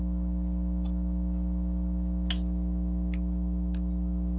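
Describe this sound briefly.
Steady electrical hum: a low, unchanging buzz with a stack of even overtones, with a few faint scattered clicks.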